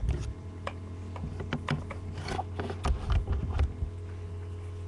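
About eight light, sharp clicks and knocks scattered over the first four seconds, the loudest near two seconds in, over a steady low hum.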